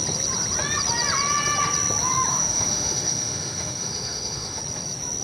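Natural outdoor ambience: a steady high insect drone with rows of short repeated trills, and a few bird calls between about a half and two and a half seconds in.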